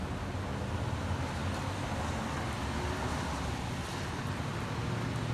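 Traffic on a wet road in the rain: a steady hiss of tyres on wet pavement over a low rumble, swelling and fading around the middle as a car passes.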